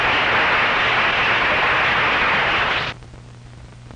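A roomful of people applauding, cut off abruptly about three seconds in, leaving a faint low hum.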